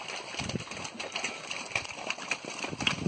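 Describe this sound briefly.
Hooves of calves trotting across a muddy corral, a run of irregular thuds and knocks.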